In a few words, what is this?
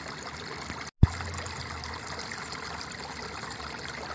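river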